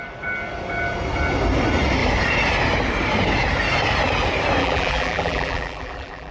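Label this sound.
train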